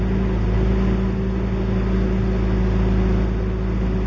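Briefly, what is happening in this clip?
John Deere 410G backhoe's diesel engine running steadily while the backhoe boom and bucket are worked, its note shifting a few times as they move.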